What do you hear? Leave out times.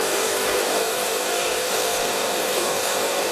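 Mollar CIDR12150U 12-volt cordless impact driver driving a long 8 cm wood screw into soft jati Belanda wood without a pilot hole.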